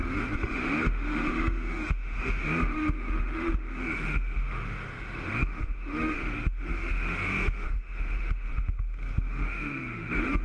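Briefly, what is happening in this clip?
2019 KTM 450 SX-F single-cylinder four-stroke motocross engine revving hard and dropping back again and again as the bike is ridden around the track, heard close up from a camera mounted on the bike.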